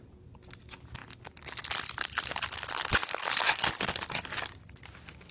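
Foil wrapper of a 1999 Donruss football card pack being torn open and crinkled: a dense, crackling rustle of foil that starts about a second in and lasts about three seconds, with a couple of sharper snaps.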